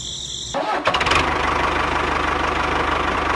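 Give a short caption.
Steady engine-like drone of a toy mini tractor.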